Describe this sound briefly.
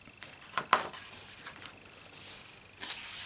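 Photobook pages being turned by hand.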